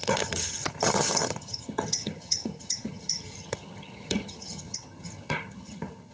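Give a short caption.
Wooden rolling pin rolling out dough on a worktop: a run of light knocks and clacks as the pin is pushed back and forth.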